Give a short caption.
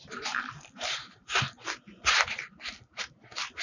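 A freshly baked corn and cheese bread roll squeezed and torn apart by hand, its crust and crumb giving irregular soft crackling and crunching.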